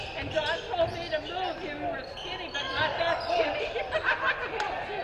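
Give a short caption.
Basketball game in a gym: a ball bouncing on the hardwood court amid players' and spectators' voices calling out, echoing in the large hall.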